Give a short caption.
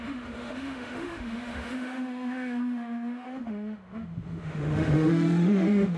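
Renault Mégane Maxi rally car engine, a naturally aspirated two-litre four-cylinder, revving hard at full throttle. Its pitch climbs and drops back with each gear change.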